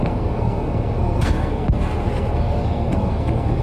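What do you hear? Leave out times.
Diesel engine of an SMRT MAN A95 Euro 5 double-decker bus, heard from the upper deck, idling with a steady low rumble.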